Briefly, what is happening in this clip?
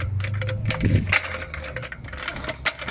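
Hydraulic trolley floor jack being worked under a car's side sill: rapid, irregular clicking and rattling of its metal parts.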